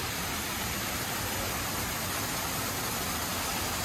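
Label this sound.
road traffic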